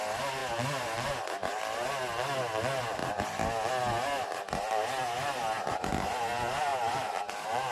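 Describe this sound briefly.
Chainsaw ripping planks lengthwise from an ulin (Bornean ironwood) log, its engine running under load with a steadily wavering pitch.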